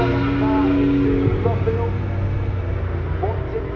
Silverstone Circuit, Towcester, UK - british motorcycle grand prix 2021 ... moto grand prix ...
moto grand prix free practice two ... maggotts ... olympus 14 integral mics ...
27 August